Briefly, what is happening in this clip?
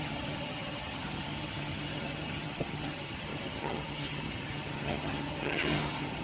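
Kobelco SK140 hydraulic excavator's diesel engine running steadily.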